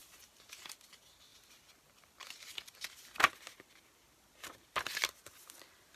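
A folded paper leaflet being unfolded and handled, rustling and crackling in a few short bursts, the loudest about three and a half seconds in.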